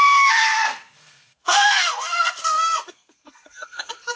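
Small fluffy dog giving a long, high-pitched, scream-like howl, then three shorter wavering cries. Near the end come a quick run of softer short clicks.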